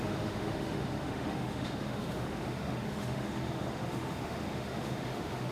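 Steady low hum and rumble of an MTR M-Train standing at an underground platform with its doors open.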